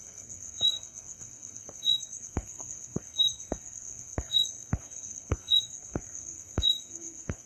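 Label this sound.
cricket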